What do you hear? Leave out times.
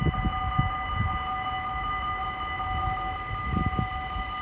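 Wind buffeting the microphone in uneven gusts, over a steady high whine made of several held tones that does not change in pitch.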